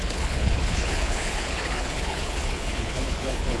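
Cotton fabric rustling as a printed suit piece is unfolded and held up, over a steady low rumble and faint indistinct voices in the background.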